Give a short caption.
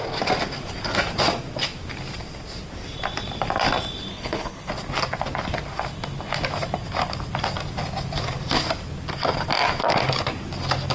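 Hands handling a cardboard box and its black plastic insert tray: faint scattered rustles, scrapes and taps.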